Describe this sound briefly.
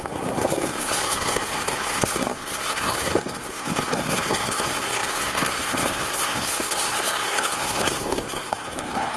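An electric moped driven by a 24-volt lawn mower motor, ridden on pavement: a steady high motor whine under wind rush on the microphone and road rattle.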